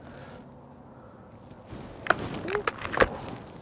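Break-barrel air rifle (Gamo Magnum Gen 2, .22) being worked after a shot: a few sharp metallic clicks from about two seconds in, then a heavier clunk as the barrel is swung shut and locks.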